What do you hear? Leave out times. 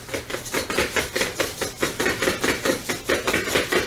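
XGO Lite quadruped robot dog stepping on a hardwood floor.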